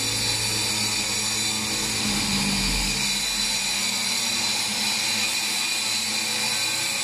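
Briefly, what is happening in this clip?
Corded handheld power tool running against a concrete ceiling.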